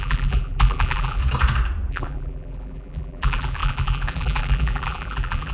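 Rapid typing on a computer keyboard, in two bursts with a pause of about a second and a half in the middle.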